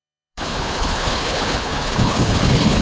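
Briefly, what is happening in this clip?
Waterfall in full monsoon flow pouring down a steep rock face: a steady, loud rush of falling water.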